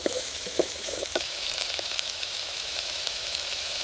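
Sliced onions frying and sizzling steadily in sunflower oil in a steel camping pot, already browning but still juicy. A wooden stick stirring them knocks against the pot a few times in the first second and a half.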